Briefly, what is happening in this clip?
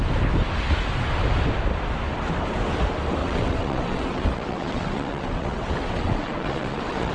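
Whitewater river rapids rushing and splashing around a kayak, close to the water. Wind buffets the microphone at times with a low rumble.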